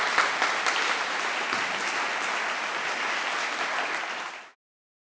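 Audience applauding, a dense patter of many hands clapping that cuts off suddenly near the end.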